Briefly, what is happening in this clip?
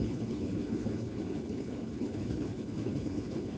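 Steady jet engine and airflow noise of a Boeing 737 airliner heard inside the cabin at a window seat during the approach: a low, even rumble with a faint hum above it and no change in pitch.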